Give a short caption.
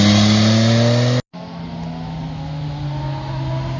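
Motorcycle engines accelerating through hairpin bends, one bike after another.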